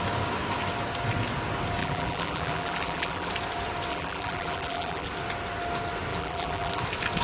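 Heavy rain pouring, with a railway level-crossing warning bell ringing steadily, signalling an approaching train. A low rumble comes in near the end.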